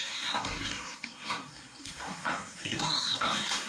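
People eating instant ramen from one ceramic bowl: forks and spoons clink and scrape against the bowl as noodles are lifted out of the broth, along with eating and slurping sounds. It comes as a string of short, separate sounds.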